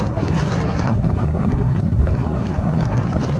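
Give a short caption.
Steady low rumble of wind buffeting the microphone, mixed with the distant running of a C-17 Globemaster III's four turbofan jet engines as it taxis along the runway.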